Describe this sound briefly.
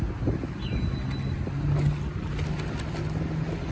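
Steady rumble of a moving vehicle and road noise, with wind buffeting the microphone.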